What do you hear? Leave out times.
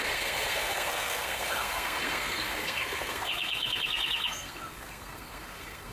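Waves washing in and out in repeated swells, with songbirds chirping over them.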